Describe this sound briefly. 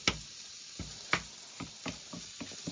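Vegan mince sizzling in hot oil in a frying pan, with a wooden spatula repeatedly clicking and scraping against the pan as it stirs and breaks up the mince.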